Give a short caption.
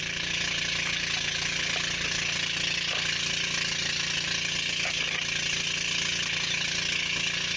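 Engine of a motorized outrigger boat (bangka) running steadily under way, with a loud hiss of water rushing past the hull.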